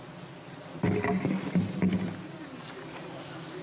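A quick cluster of four or five knocks and bumps on a wooden lectern, picked up close by its microphone as a placard board is stood up on it, over a low steady hum.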